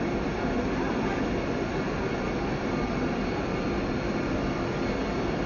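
Vande Bharat Express electric multiple-unit train running along the platform, a steady noise of wheels on rail and the train's running gear.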